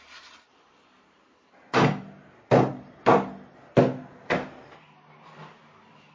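Five sharp knocks about half a second apart, each with a short low ring.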